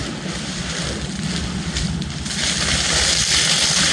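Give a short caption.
Dry fallen leaves crackling and rustling, swelling and fading in waves, with a low rumble now and then.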